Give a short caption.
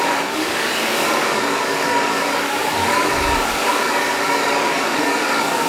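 Handheld hair dryer running steadily while blow-drying hair, a rush of air with a steady motor whine.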